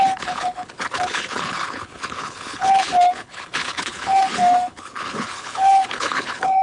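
Minelab GPX 5000 gold detector giving short two-note target signals, a higher note dropping to a slightly lower one, several times as the coil passes over buried gold nuggets. The signals are clean and loud against a soft steady hiss.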